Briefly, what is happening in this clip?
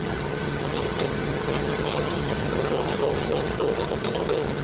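A thin wooden stick dipped in ink scratching and tapping on paper in a series of short strokes, over a faint steady hum.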